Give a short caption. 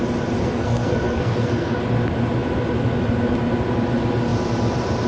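Small hand grinder with an abrasive disc running steadily against the chamfered rim of a stainless steel nozzle, a high whine over hiss, surface finishing after machining.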